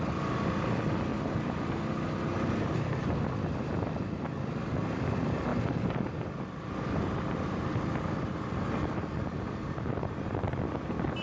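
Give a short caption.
Royal Enfield Classic 350's single-cylinder engine running under way as the bike accelerates to speed, its note dipping briefly a few times.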